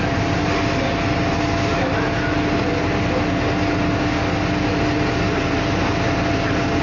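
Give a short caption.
Fire engine's engine and pump running steadily: a constant drone with a steady hum.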